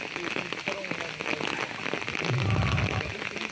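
Rain falling, many small drops ticking close to the microphone at an irregular rate, with faint voices under it. A brief low rumble comes about two and a half seconds in.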